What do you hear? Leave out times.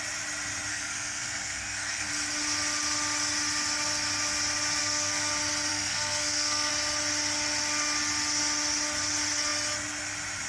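Spindle of a three-spindle CNC wood router running with a steady whine as its bit cuts a clamped sheet of board.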